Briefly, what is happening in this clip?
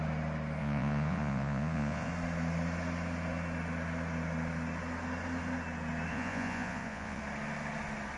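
Loaded cab-over log truck's diesel engine working steadily on a dirt road, its engine note shifting up and down several times and growing louder as the truck approaches.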